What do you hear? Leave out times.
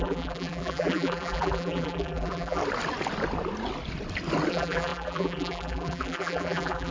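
Kayak paddle strokes in the water, with irregular splashing and water sounds around the hull as the kayak is paddled along.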